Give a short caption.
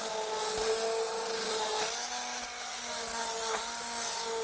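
Hand-held immersion blender running in a pot, puréeing cooked cucumber soup.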